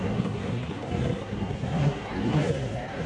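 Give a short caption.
Enduro dirt bike engines revving in bursts, rising and falling, as the riders climb a steep rocky section.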